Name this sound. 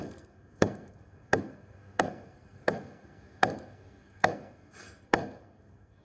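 striking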